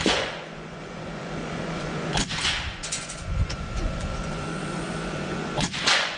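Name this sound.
rifle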